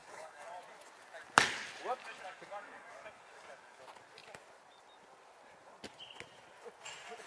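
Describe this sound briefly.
A football in play on a five-a-side pitch: about six sharp thuds of the ball being struck, spread out.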